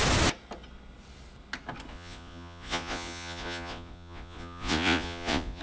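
A loud burst of TV static lasting about half a second, as in a VHS tracking glitch, followed by quieter irregular mechanical clicking and clattering.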